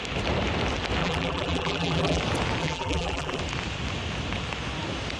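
Wind buffeting the microphone with a deep rumble, over the steady rush of surf breaking on a rocky shore.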